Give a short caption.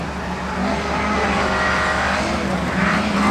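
Ford Escort Mk2 rally car driven hard past at stage speed, its engine note rising and dropping as it accelerates, with tyres scrabbling through wet gravel.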